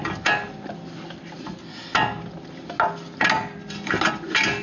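Irregular sharp metal clinks and taps, about nine of them, bunched toward the end, as a new outer tie rod end's stud is worked up into the steering knuckle's tapered hole.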